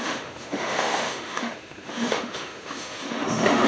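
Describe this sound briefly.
A cardboard motherboard box being handled and opened: cardboard rubbing and sliding in a few noisy swells.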